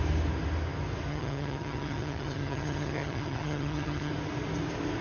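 Large stainless-steel bakery bread oven running: a steady machine drone with a constant hum.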